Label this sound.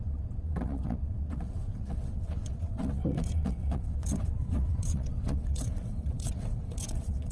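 ratchet wrench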